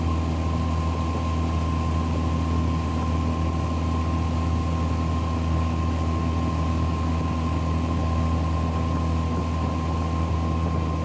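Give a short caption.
Boat's outboard motor running at a steady pitch.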